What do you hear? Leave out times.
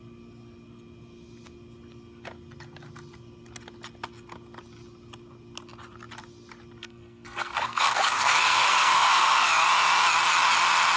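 Light clicks and knocks.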